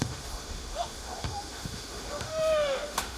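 Football players shouting calls to each other on the pitch, one long loud shout about two and a half seconds in, with a few dull thuds of the ball being kicked.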